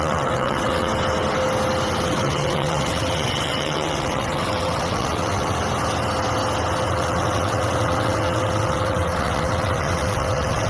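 BelAZ 75601 mining haul truck's big diesel engine running steadily at close range: a dense low rumble with a steady whining tone over it that fades out near the end.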